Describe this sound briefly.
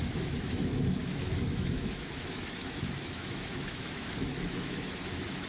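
Thunderstorm.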